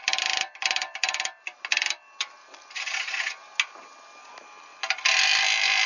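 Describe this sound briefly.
Hand bodywork on the dented sheet-metal roof of a 1948 Willys truck.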